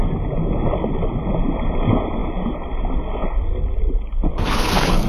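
Wind buffeting the microphone over choppy open water, a steady noisy rumble that sounds muffled until near the end, when it turns brighter and hissier.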